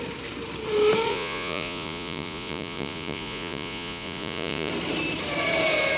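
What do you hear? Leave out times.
Construction-site machinery: the steady running of the diesel engines on pile-driving rigs, with irregular knocks and clanks now and then.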